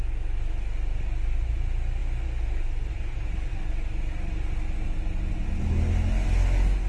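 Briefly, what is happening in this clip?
Steady low rumble.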